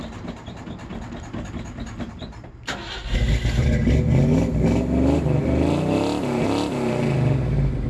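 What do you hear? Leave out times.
Old Ford Bronco engine, cold and hard starting, heard at the tailpipe.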